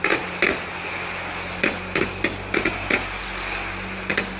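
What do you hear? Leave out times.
Fireworks display fired over water: a rapid, irregular string of sharp cracks and bangs from fountains, comets and low-bursting shells, over a steady hiss.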